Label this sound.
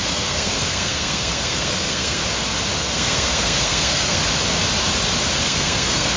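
stream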